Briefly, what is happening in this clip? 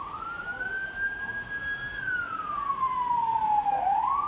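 Emergency vehicle siren wailing.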